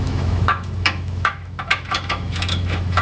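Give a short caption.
Rapid metallic clicking and clinking of a socket wrench working a rusty exhaust flange nut loose, over a steady low hum.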